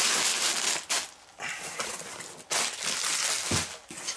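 Plastic bags of LEGO pieces tumbling out of a tipped cardboard box onto carpet: a loud rustle in the first second with a sharp knock about a second in, then another burst of rustling about three seconds in and a dull thump soon after.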